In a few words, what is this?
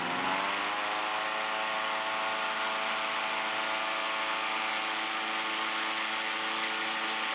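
inflator fan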